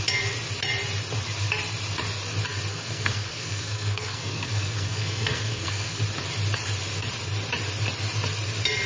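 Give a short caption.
Garlic paste frying in oil in a stainless steel wok: a steady sizzle with repeated scraping of a metal spoon against the pan as it is stirred, over a constant low hum.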